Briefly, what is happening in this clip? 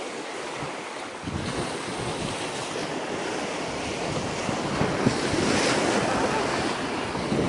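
Sea waves breaking and washing over a pebble shore and around rocks, a rushing surf that swells and falls, with wind buffeting the microphone.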